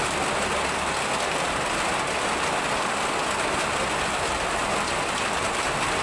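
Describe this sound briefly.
A steady, even, rain-like hiss.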